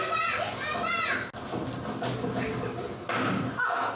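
Actors' voices speaking on a theatre stage in a large hall for about the first second and a half, then quieter rustling movement and a sudden loud thump near the end.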